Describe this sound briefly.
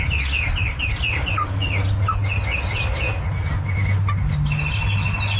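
Backyard chickens with small birds chirping in the background.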